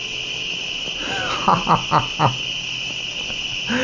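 A man laughing briefly, four short 'ha' pulses in quick succession about halfway through, over a steady high-pitched hiss.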